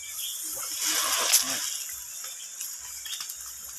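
Nylon cast net rustling and scraping against river stones as fish are worked loose from the mesh, with a louder burst of rustling about a second in.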